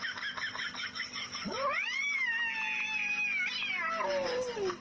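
Domestic cat caterwauling at its own reflection in a mirror: one long yowl that rises steeply about two seconds in, holds, then slowly falls away over about three seconds.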